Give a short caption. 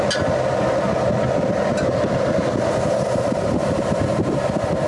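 Steady roar of a street-food stall's gas burner and frying setup.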